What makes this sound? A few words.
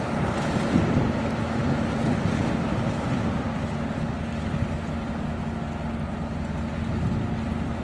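boat engine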